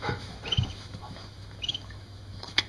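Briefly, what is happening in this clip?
White duckling pecking and pattering close by: scattered light taps and clicks of its bill and feet on a wooden floor.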